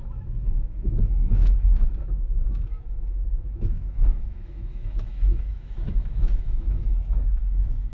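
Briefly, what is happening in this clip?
A car driving: steady low road-and-engine rumble, with frequent sharp knocks and rattles throughout.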